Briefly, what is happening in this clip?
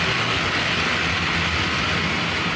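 HO scale model trains running on sectional track, a steady whirring and rolling of small motors and wheels that swells a few times as trains pass close.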